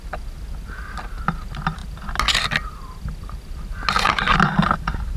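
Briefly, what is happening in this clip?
Footsteps scuffing on a stony mountain path, with grass and leaves brushing and scraping against the camera in uneven bursts.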